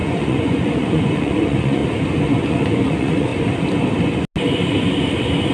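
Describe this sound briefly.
Steady cabin noise of an Airbus A320-family jet airliner in flight: engine and airflow drone heard from inside the cabin.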